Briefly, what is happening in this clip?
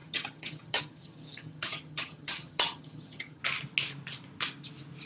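A deck of tarot cards being shuffled overhand between the hands.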